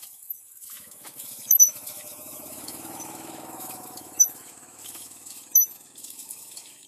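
Cast-iron hand pump worked by hand, its handle giving four short, high squeaks, a stroke about every second and a half, with water splashing from the spout. A low hum swells and fades in the middle.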